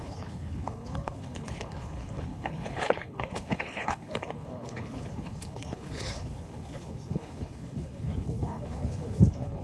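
Indistinct voices of people talking in the background over a steady low rumble. Several sharp knocks and clicks of the camera being handled come in the middle, the loudest about three seconds in.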